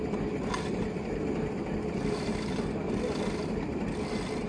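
Two-man long saw (pit saw) cutting a log lengthwise: three long rasping strokes through the wood, about a second apart, in the second half, after a single sharp click less than a second in.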